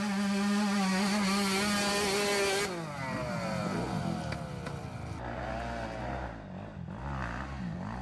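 Off-road motorcycle engines revving hard on a steep climb. A steady, high-revving note is held for about three seconds and then drops away suddenly. After that, lower, uneven revving rises and falls, from more than one bike.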